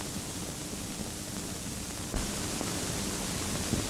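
Steady hiss of an old optical film soundtrack, with a sharp click about two and a half seconds in and a couple of fainter ticks after it.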